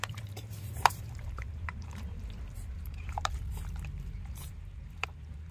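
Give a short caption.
A bare hand squelching and kneading chicken pieces in a thick masala marinade in a stainless steel bowl, making irregular wet squishes and splats over a low steady background rumble.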